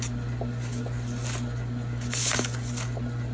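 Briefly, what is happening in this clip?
Steady low hum throughout, with faint scattered clicks and rustles of yarn being pulled and handled with a crochet hook.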